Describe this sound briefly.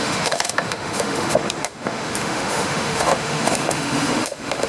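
Scissors cutting through a thin plastic 2-litre soda bottle: irregular sharp snips and the crackle of the plastic flexing, over a steady background noise.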